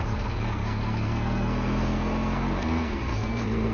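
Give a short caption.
Benelli TRK 502X parallel-twin motorcycle engine running steadily while riding over a gravel road.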